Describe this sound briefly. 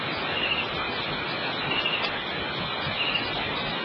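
Night ambience.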